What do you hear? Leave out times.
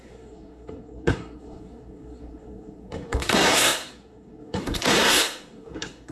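Cordless battery-powered brad nailer driving brads into wooden trim.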